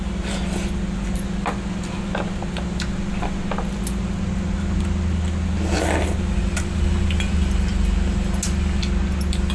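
Eating watered rice by hand from a steel bowl: scattered small clicks and clinks as the fingers work in the bowl, and a short noisy mouthful about five and a half seconds in, over a steady low hum.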